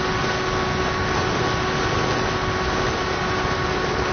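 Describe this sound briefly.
Electric motor and propeller of a Firstar 2000 FPV plane, heard through its onboard camera in flight, running at a steady whine with wind rushing over the airframe.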